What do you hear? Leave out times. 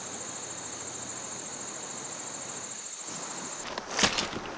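Insects chirring in a steady, high, even trill over a grassy field.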